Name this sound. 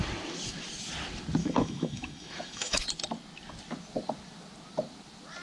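bird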